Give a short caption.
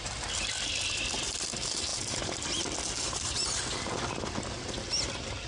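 Traxxas TRX4 scale RC crawler's tyres crunching and scrabbling over rock and gravel as it climbs.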